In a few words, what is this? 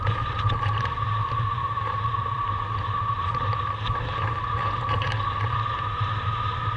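wind noise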